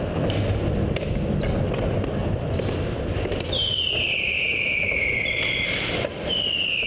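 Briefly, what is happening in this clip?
Skateboard wheels rolling on a mini ramp with occasional clacks of the board, over a steady low rumble.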